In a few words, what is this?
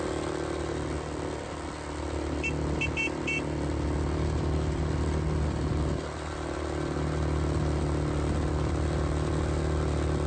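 ATV engine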